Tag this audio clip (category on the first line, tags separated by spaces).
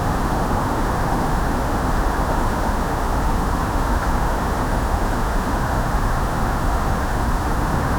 Soundscapes > Nature
raspberry-pi nature sound-installation phenological-recording weather-data modified-soundscape artistic-intervention natural-soundscape Dendrophone soundscape data-to-sound alice-holt-forest field-recording